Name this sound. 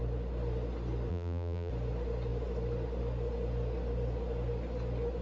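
hum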